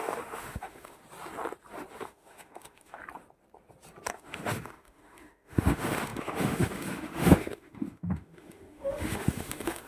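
Handling noise: a fabric sleeve rustling and rubbing against the microphone, with irregular bumps and knocks, heaviest a little past the middle.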